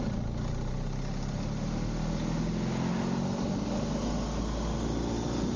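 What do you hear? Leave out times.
Motorcycle engine running under way, with wind rushing past the microphone.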